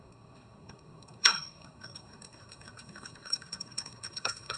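Glass bowls handled while separating eggs: one sharp, ringing clink of glass on glass about one and a half seconds in, then a run of light taps and scrapes of a utensil against a glass bowl that grow busier toward the end.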